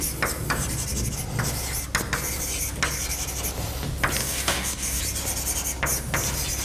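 Chalk writing on a blackboard: faint, irregular scratches and taps of the chalk, about two strokes a second, over a low steady room hum.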